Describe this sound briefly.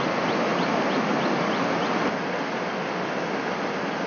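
Clear, shallow rocky stream rushing over stones.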